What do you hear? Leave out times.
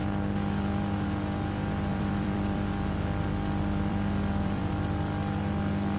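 Steady mechanical hum with several fixed tones and a fine rapid flutter, unchanging throughout.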